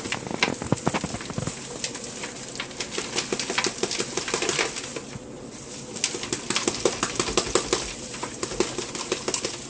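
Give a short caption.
Irregular crackling, tapping and rustling as a potted plant's root ball is broken apart by hand, soil crumbling and dropping into a plastic basin while the leaves rustle.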